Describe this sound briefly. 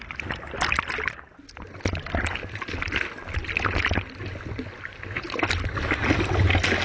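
Whitewater rushing and splashing over a surfboard-mounted camera as a surfer paddles prone through broken waves, with a heavy low rumble of water and wind buffeting the microphone and many sharp splashes.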